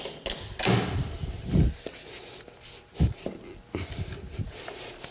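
Laminate T-molding being pressed down by hand into its plastic track: a few separate clicks and knocks as it snaps in, the strongest about two and three seconds in.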